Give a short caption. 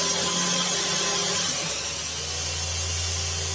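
Homemade table saw running steadily, its circular blade cutting through wooden boards in about five short cuts, each a brief high-pitched rip over the motor hum.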